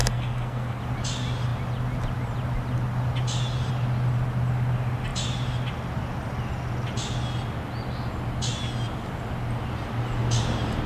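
Outdoor ambience: a steady low machine hum throughout, with a short high bird call repeating about every two seconds.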